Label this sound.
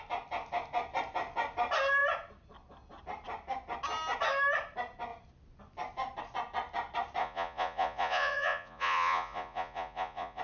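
chicken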